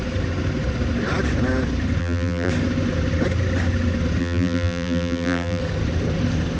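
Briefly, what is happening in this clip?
Polaris snowmobile engine running steadily while the sled is ridden over snow.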